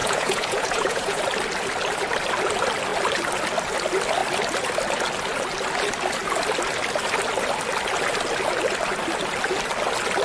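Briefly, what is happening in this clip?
Steady rushing hiss of flowing water, like a stream, even throughout, with almost no low end.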